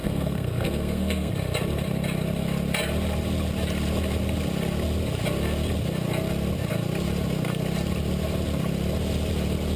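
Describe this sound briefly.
Engine of a small off-road vehicle running steadily as it pushes through tall weeds, with a couple of sharp clicks.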